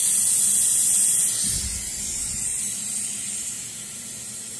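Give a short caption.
Compressed air hissing from the dust blow-off at the HSD spindle of a Laguna CNC router, the air jet that blows chips and dust away from the cutter. It swells and fades.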